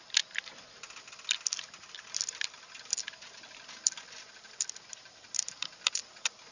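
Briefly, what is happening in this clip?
Pearls clicking against one another and against the mussel shell as fingers pick them out of the wet flesh of an opened freshwater mussel, with soft wet squishing.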